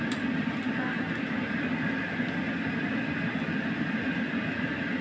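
A commercial gas wok burner running steadily under a wok of cut octopus, which sizzles after a splash of water. A ladle clicks against the wok a couple of times at the start.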